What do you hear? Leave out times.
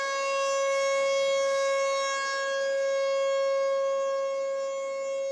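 ASC T-128 rotating outdoor warning siren sounding a steady full-alert tone at one unchanging pitch. It swells and fades over and over as the horn turns.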